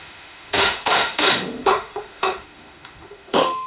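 Claw hammer tapping the new timing pulley onto the steel RA axis shaft of a Skywatcher NEQ6 mount held in a vise: three sharp metal strikes about a second in, then a few lighter taps. A sharp metallic clink that rings briefly comes near the end.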